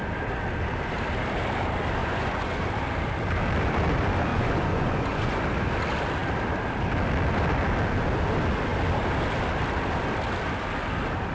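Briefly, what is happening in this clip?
Steady rushing noise of sea and wind, with no distinct events.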